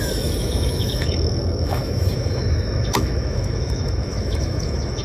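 Steady high-pitched trilling of insects from the creekside vegetation, with one sharp click about three seconds in.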